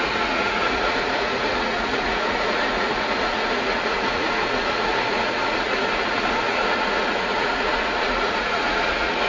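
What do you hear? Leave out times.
Three burners of a brass pressure stove burning at full flame with a loud, steady hiss, heating a large pot of water that comes to a rolling boil.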